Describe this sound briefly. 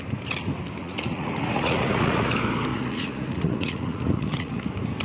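A vehicle approaching on the road.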